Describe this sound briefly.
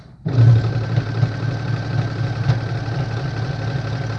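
Electric sewing machine sewing a triple stretch stitch, running steadily.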